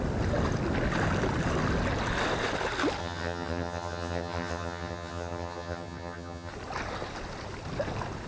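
Outdoor rushing noise of wind on the microphone and lake water lapping, easing off gradually, with one short sharp rising squeak about two and a half seconds in and a faint click about seven and a half seconds in.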